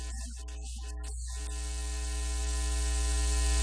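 Electrical mains hum: a strong steady low hum with a stack of steady buzzing overtones above it, growing gradually louder.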